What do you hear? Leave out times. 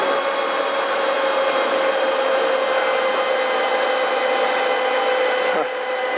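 Rally car's engine and drivetrain running at a steady speed, a constant drone with a whine that holds one pitch, heard from inside the stripped cabin.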